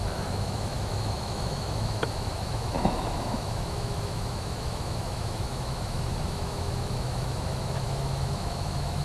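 A steady high-pitched insect trill, crickets singing, over a low steady rumble of woodland background noise. A couple of faint clicks come about two and three seconds in.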